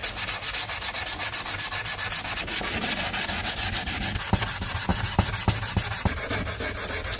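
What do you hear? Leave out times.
Hand sanding a steel scissor blade with sandpaper: fast back-and-forth rubbing strokes of abrasive on metal.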